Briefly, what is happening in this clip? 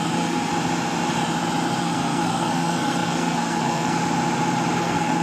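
The diesel engine of a SANY truck-mounted concrete pump running steadily, with a constant high tone over the engine drone.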